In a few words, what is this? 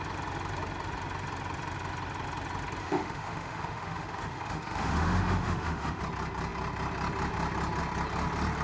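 backhoe loader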